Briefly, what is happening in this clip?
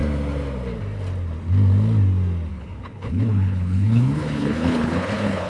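Off-road rally 4x4's engine revving hard on a dirt course, its pitch rising and falling again and again as the throttle is worked.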